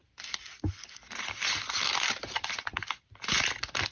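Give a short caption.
Lined notebook paper of homemade blind bags crinkling, rustling and tearing under hands, in irregular bursts with a couple of short pauses.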